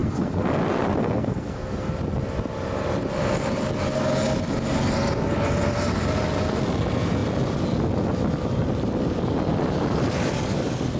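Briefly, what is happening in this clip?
Wind buffeting the microphone over a motorcycle engine running steadily at road speed.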